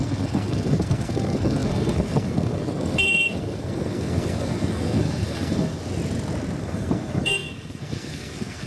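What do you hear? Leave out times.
KTM 390 Adventure's single-cylinder engine running as the bike is ridden.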